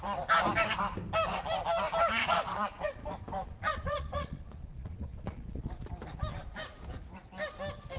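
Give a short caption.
A flock of domestic geese honking, many birds calling at once in loud bouts separated by short lulls.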